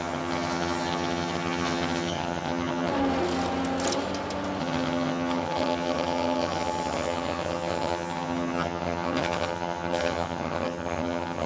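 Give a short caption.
Caterpillar 365C excavator's diesel engine running under working load, the pitch of its drone and the hydraulic whine shifting as the machine swings and lifts its hydraulic concrete cracker.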